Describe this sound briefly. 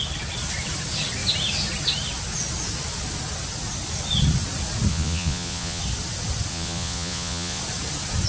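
Outdoor ambience of small birds chirping, many short, quick high chirps scattered throughout, over a steady low rumble and a steady high whine. A few dull low thumps.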